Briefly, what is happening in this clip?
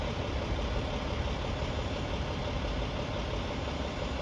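Heavy truck engine idling steadily, a constant low hum with no change in speed.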